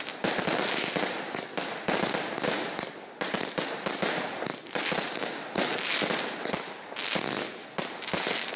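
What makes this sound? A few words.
fireworks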